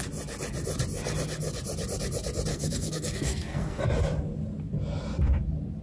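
Graphite pencil shading on plain paper in quick back-and-forth strokes, several a second, for about three and a half seconds. Then two soft low knocks as the paper is handled.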